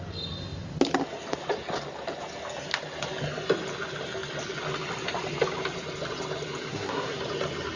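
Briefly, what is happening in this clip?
Water pouring in a steady stream into a freezer box's embossed metal inner cabinet, splashing against the liner and pooling, as the cabinet is filled for a leak test.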